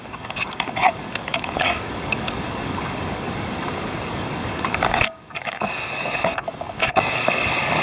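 Handling noise from a handheld camera: scattered sharp clicks and knocks on the camera body over a faint hiss. The sound drops out briefly about halfway through, and a thin steady tone joins the hiss near the end.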